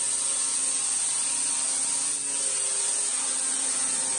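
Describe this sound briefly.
Etching engraving head of a Steeltailor CNC plasma table scribing lines into steel plate.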